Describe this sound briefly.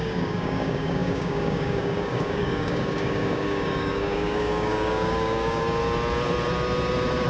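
Dwarf race car's motorcycle engine at racing speed, heard from inside the cockpit.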